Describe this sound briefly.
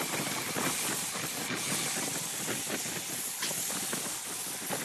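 Wood lathe spinning a piece of aged grapefruit wood, with a turning tool cutting and scraping at the vase's neck and, in between, sandpaper held against the spinning body: a steady hissing whir.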